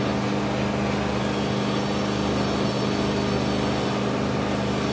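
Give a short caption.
Steady low mechanical hum from a running machine.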